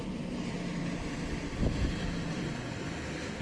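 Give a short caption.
Motorboat engine running steadily, growing louder with a rising rush of water as the boat draws close and passes, with wind buffeting the microphone.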